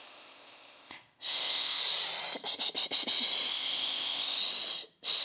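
A woman breathes in softly through the nose, then breathes out hard through the mouth on a long 'shh' hiss of about three and a half seconds, emptying her lungs fully. A brief second hiss follows near the end.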